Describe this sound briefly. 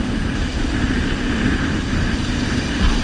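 Surf washing over a rock ledge with wind buffeting the microphone, a steady rushing noise.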